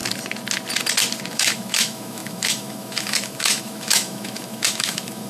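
Plastic 3x3 Rubik's Cube being turned by hand: a string of sharp clacks and smaller clicks at uneven intervals as its layers snap round. The sequence being worked is the one that twists the last-layer corners into place.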